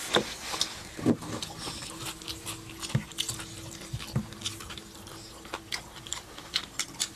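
Close-up eating sounds: chewing, lip smacks and finger licking as rice and curry are eaten by hand, a string of short wet clicks, over a steady low hum.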